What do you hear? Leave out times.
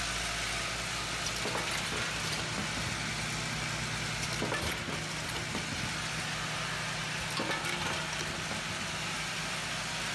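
Automatic cosmetics production-line machinery running with a steady mechanical hum and hiss.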